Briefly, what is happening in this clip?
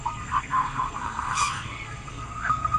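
Several zebra doves (local perkutut) cooing at once, their runs of quick, repeated staccato coos overlapping as the birds answer each other.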